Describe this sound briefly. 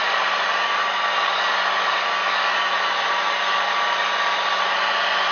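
Small handheld hair dryer running steadily, a constant rush of blown air with a faint steady motor whine.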